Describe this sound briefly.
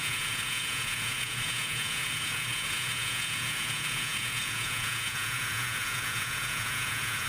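Sport motorcycle engine running steadily at highway speed, heard from a camera mounted on the moving bike, with a constant rush of wind and road noise over the engine.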